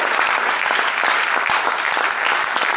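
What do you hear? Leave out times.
Audience applauding.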